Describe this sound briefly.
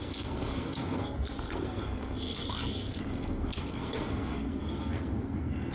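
Close-miked chewing and wet mouth clicks of a person eating rice by hand, with fingers squishing and mixing rice on a metal plate. Short sharp clicks come irregularly throughout.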